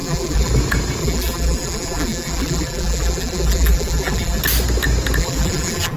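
Light clicks and scrapes of a flat steel hand graver cutting the gold around pavé-set diamonds. They sit over a steady low hum and a high hiss that stops near the end.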